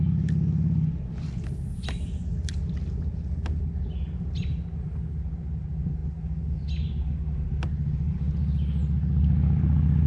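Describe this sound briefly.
A steady low rumble with scattered small clicks and knocks, and a few short high bird chirps.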